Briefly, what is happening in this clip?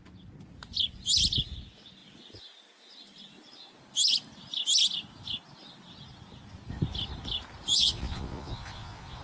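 Small birds chirping in quick twittering runs.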